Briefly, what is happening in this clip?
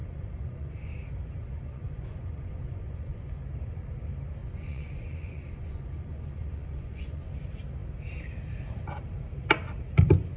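Handheld blow dryer switched on for a short blast.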